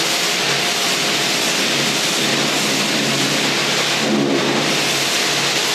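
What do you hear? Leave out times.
Stihl pressure washer running steadily, its motor humming under the hiss of the high-pressure water jet hitting concrete walls and a slatted floor.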